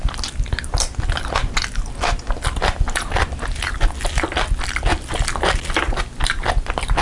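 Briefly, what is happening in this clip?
Close-miked chewing of a mouthful of chicken mandi biryani eaten by hand: a dense, irregular run of short mouth clicks and smacks.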